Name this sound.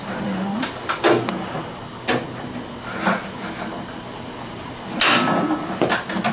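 x-ray equipment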